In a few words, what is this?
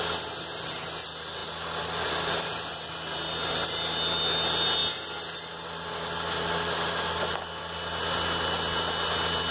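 table saw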